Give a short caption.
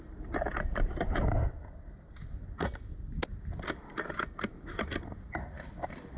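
Airsoft guns firing.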